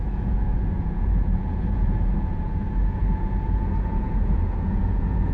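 Steady road and engine noise inside a car cruising on a motorway: a constant low rumble with a faint steady whine above it.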